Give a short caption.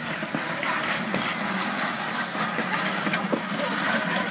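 A steady engine-like hum with a hiss, with a few light knocks and scrapes from hockey skates and a plastic milk crate being pushed across the ice.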